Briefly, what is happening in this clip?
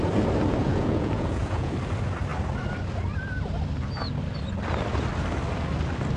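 Steady blizzard wind blowing, a low, even rush.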